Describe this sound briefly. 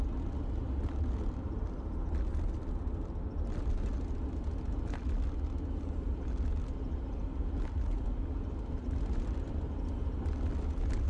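Inside a van's cabin while driving: a steady low rumble of engine and road, with scattered light clicks and rattles.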